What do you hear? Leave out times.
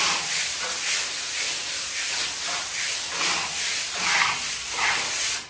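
Hand float being rubbed over fresh mortar render to finish it: a loud, coarse scraping hiss made of quick back-and-forth strokes.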